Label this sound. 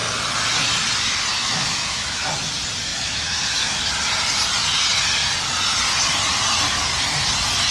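steam locomotive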